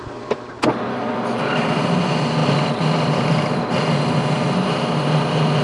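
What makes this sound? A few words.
lathe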